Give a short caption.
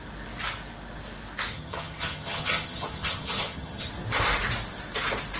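Lidded aluminium pot simmering on a gas hob: the lid gives irregular light clicks and taps as the liquid underneath bubbles.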